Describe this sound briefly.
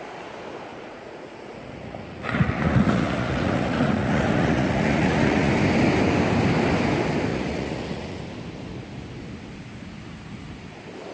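Ocean surf breaking and washing up a sandy beach, swelling and ebbing in surges.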